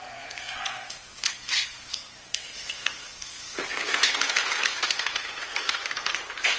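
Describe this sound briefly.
Checkers pieces clicking and clattering on a checkerboard as they are handled and set out.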